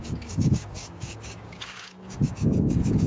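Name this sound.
spray can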